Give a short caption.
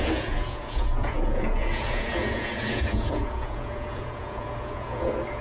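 Kitchen handling noises while cooking: several irregular bursts of rustling and clatter.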